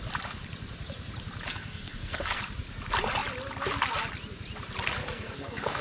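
Wading steps and a flat leveling board sloshing and splashing through the water and mud of a flooded rice paddy, in uneven splashes about once a second. A steady low rumble, like wind on the microphone, and a thin steady high whine run underneath.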